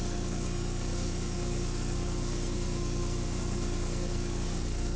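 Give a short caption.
Steady machine hum with hiss, made of several fixed low tones.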